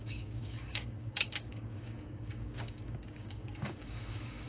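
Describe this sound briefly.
Light metallic clicks and clinks as a refaced rocker arm is slid onto its rocker shaft on the cylinder head and handled under the dial indicator.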